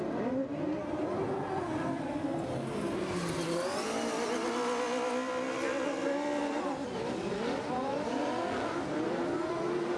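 Several Buggy1600-class autocross buggies racing on dirt, their engines running together and revving up and down over one another with each gear change and corner.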